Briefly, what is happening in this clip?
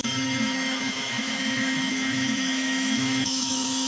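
DeWalt router on an X-Carve CNC machine spinning at a steady pitch while its small end mill cuts curved profile grooves through a merbau board. The cutting noise shifts abruptly a few times.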